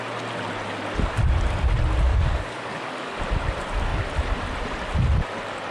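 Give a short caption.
Shallow water from the outlet of Marr Lake running over rocks, a steady rushing.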